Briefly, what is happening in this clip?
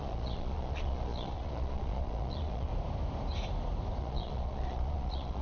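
Wind buffeting the microphone as a steady low rumble.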